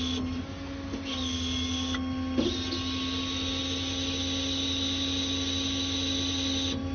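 Service-truck hydraulic outrigger system running: a steady drone from the PTO-driven hydraulic pump, with a high hissing whine of oil through the control valve that comes on three times as the outrigger is powered out, the last stretch lasting about four seconds. A single sharp click sounds just before two and a half seconds in.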